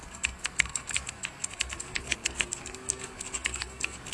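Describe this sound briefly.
Typing on a computer keyboard: rapid, continuous keystrokes with hardly a pause.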